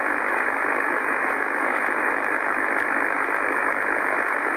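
HF transceiver on the 15-metre amateur band, its speaker giving a steady hiss of band noise with no station on frequency. The hiss is cut off sharply above and below by the receiver's narrow voice filter, which gives it a thin, boxy sound.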